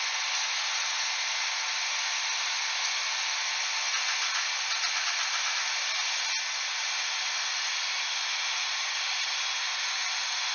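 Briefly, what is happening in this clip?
Metal lathe running at speed, a rectangular block in a four-jaw chuck spinning while the turning tool cuts its round boss.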